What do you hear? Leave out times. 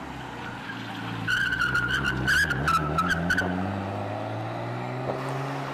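R33 Nissan Skyline's straight-six pulling away under throttle.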